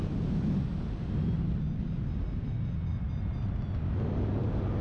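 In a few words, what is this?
wind noise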